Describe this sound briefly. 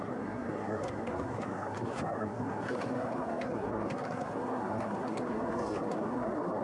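Boat's outboard motor running steadily under way.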